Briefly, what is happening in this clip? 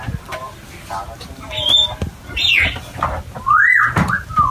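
African grey parrot chicks calling.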